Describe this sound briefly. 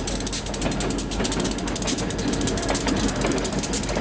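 Freight train rolling past close by.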